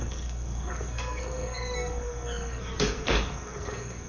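Football trading cards being flipped through by hand, with two sharp clicks about three seconds in, a third of a second apart, over a steady high-pitched whine.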